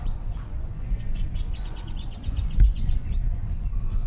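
Small birds chirping in the trees, with a fast run of short chirps in the middle, over a steady low rumble.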